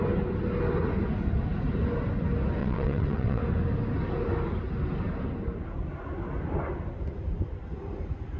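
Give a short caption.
Jet engines of airliners on final approach, among them an Emirates Boeing 777, passing low overhead.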